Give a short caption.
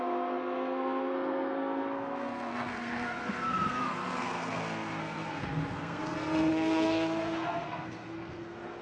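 Porsche 992 GT3 R race car's naturally aspirated 4.2-litre flat-six accelerating hard through the gears, the revs climbing and dropping sharply at each of about five quick upshifts.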